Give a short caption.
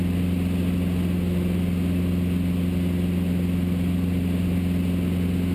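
Steady drone of a single-engine light plane's piston engine and propeller in cruise, heard from inside the cabin, holding one even pitch with no change in power.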